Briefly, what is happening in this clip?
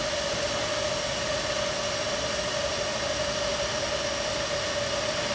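A TIG welding arc on stainless steel runs steadily: an even hiss with a constant buzzing tone through it. It is an autogenous fusion weld, the inside corner of the joint being fused without filler rod.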